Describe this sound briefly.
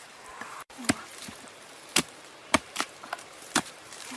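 A long blade chopping into a rotten tree stump.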